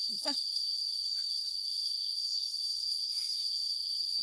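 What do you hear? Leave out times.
Steady, loud high-pitched drone of an insect chorus.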